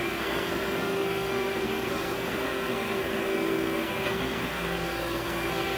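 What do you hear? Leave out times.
Upright carpet-cleaning machine running steadily while pushed over carpet: a continuous motor hum and suction rush whose pitch dips slightly now and then.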